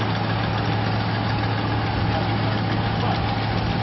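Fishing boat's engine idling with a steady low hum.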